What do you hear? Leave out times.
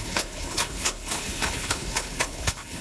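Two metal spatulas chopping sliced ribeye steak, onions and peppers on a flat-top griddle.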